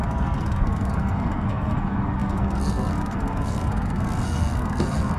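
Wind buffeting the microphone: a steady low rumble, with faint light ticking above it.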